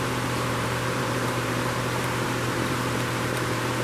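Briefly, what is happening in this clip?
Steady drone of a shop fan.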